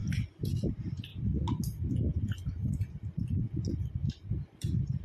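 A metal fork clicking and scraping against a plate as a momo is cut and lifted, over irregular soft low thumps of handling and chewing.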